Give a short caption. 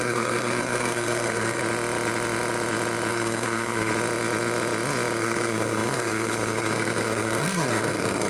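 Traxxas TRX 2.5 two-stroke nitro engine in a T-Maxx RC truck idling steadily, blipped into short revs more than a dozen times, the pitch jumping up and dropping straight back each time.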